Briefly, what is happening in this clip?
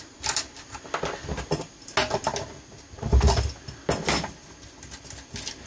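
Scattered clicks, taps and clatter of small metal parts and tools being handled as a bench power supply's front panel is taken apart.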